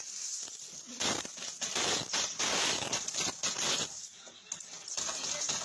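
A heap of metal coins clattering and clinking as a hand rakes and scoops through them, in dense runs of clinks with a short lull about four and a half seconds in.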